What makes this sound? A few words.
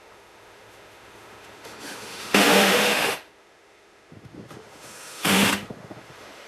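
cordless drill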